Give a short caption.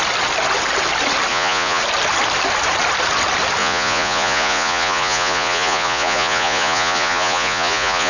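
Waterfall and stream water rushing steadily, an even splashing noise with no change.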